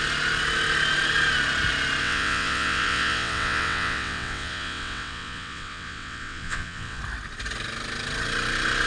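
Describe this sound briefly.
ATV engine running along a trail at varying throttle.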